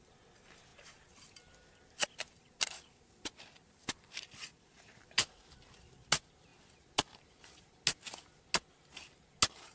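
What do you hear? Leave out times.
A hand tool striking hard ground or rock again and again.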